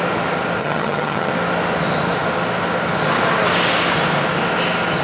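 Large OMEGA spiral dough mixer running with a big batch of dough in the bowl, giving a steady motor hum and drone as it kneads.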